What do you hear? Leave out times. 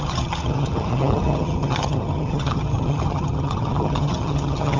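Mountain bike ridden fast down a dirt trail: tyres rumbling over the dirt and wind buffeting the microphone, with the bike clicking and rattling over the bumps.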